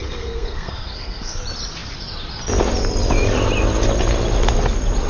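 Insects making a steady high-pitched drone that cuts in abruptly about halfway through, over a low rumble; before that only faint outdoor ambience.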